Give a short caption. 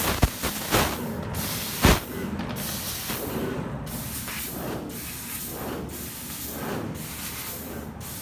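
Prima CNC fiber laser cutting a run of holes in aluminum sheet.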